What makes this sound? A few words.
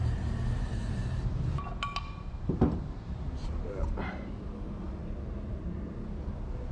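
spray can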